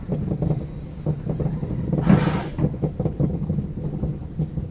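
Bobsled-style coaster sled running down twin steel-tube rails: a steady low rumble with a constant rattling clatter, and a brief louder rush of noise about two seconds in.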